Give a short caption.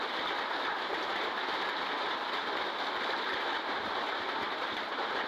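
Hailstorm with rain: a steady hiss of hail and rain coming down on garden plants.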